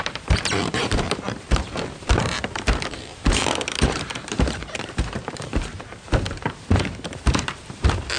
Nördliche Innenstadt, Potsdam, Germany - 2016-08-31 Alter Markt Potsdam FH Altbau Bibliothek Boden 07.15Uhr
As Peter mentions below: Creaky floor of the disused library/sports hall in the building of the University of Applied Sciences (also hosting a gallery, and the ZeM for a while), formerly the "Institut für Lehrerbildung" (GDR). I was walking over the wooden floor without shoes. Today, in April 2019, the whole building is already demolished in order to redesign Potsdam's new 'historical' inner city.
[Beyerdynamic MCE 82, Sony PCM-D100]